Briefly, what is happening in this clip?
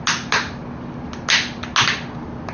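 Nexus 5's plastic back cover being pressed onto the phone, its clips snapping into place as a series of sharp clicks at uneven intervals.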